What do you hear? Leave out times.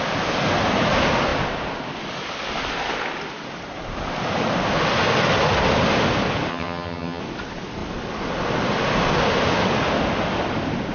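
Ocean waves breaking and washing up the shore.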